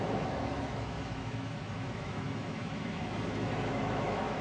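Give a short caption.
A car engine on the road speeding up.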